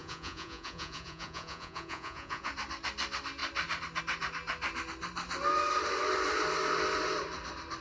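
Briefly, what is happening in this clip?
Steam locomotive chuffing in an even rhythm.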